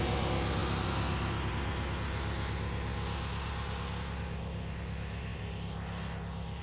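A riding garden tractor's small engine idling steadily, gradually getting quieter.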